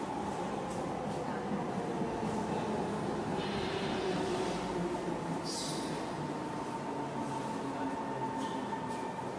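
Singapore MRT metro train pulling into an underground station behind the platform screen doors: a steady rumble with a thin high whine, and a brief hiss about three and a half to five and a half seconds in.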